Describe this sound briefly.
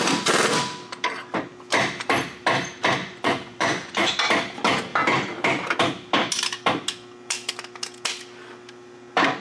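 Pneumatic impact wrench hammering as it drives suspension bolts on the front upper control arm of a truck. It runs in bursts.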